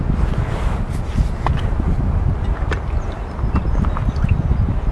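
Handling noise from a person setting up a camera: scattered small clicks and taps over a low, steady rumble.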